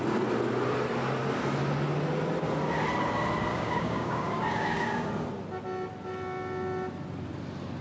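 Car driving off through city traffic, its engine rising in pitch as it pulls away, with a car horn sounding for about a second and a half past the midpoint.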